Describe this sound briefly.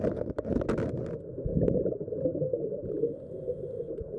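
Muffled underwater sound through a camera housing: a scuba diver breathing through a regulator.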